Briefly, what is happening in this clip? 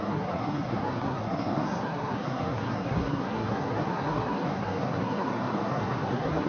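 Strong wind blowing across the microphone: a steady, even rushing noise.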